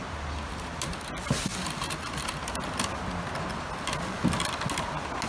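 Soaked willow rods clicking and rustling against each other as a rod is woven in and out of the uprights, with about six irregular sharp ticks over a steady low hiss.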